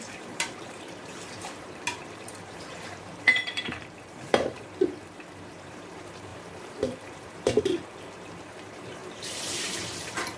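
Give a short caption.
Curry masala gravy simmering in a pan, bubbling steadily.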